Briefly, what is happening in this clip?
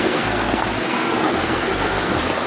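Shallow rocky stream rushing and splashing over stones close by, a steady rush of water.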